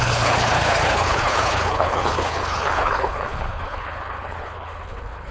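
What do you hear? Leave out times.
A vehicle passing on a distant road.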